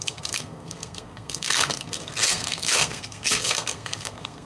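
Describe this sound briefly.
Foil wrapper of a Spectra basketball card pack being torn open and crinkled by hand.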